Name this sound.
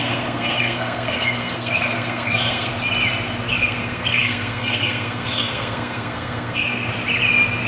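turkey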